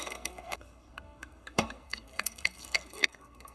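Ice cubes clinking in a drinking glass: a scattering of sharp clicks and taps, the loudest about two and three seconds in.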